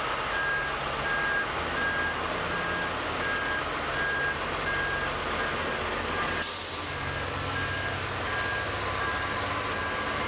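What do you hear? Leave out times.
Diesel engine of a heavy-haul semi truck running.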